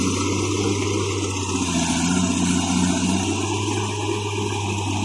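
Heavy diesel engines of a Cat excavator and a crawler bulldozer running steadily while the excavator handles a large log, with an engine note that lifts briefly about one and a half seconds in.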